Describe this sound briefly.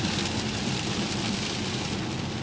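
Heavy rain pelting the car's roof and windshield, heard inside the cabin over the steady low hum of the engine and tyres on the wet road.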